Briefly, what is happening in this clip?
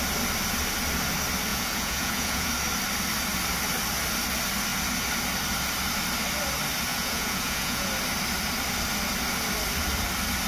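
Fairburn 2-6-4 tank steam locomotive standing at rest with a steady hiss of escaping steam.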